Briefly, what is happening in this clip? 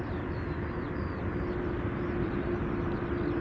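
Airbus A380 jet engines rumbling during landing and rollout, with a steady hum under the noise.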